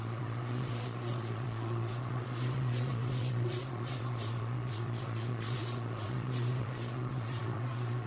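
Dixie Belle mini paintbrush swishing back and forth through wet chalk paint on a wooden dresser top, about two or three soft strokes a second. A steady low hum runs underneath.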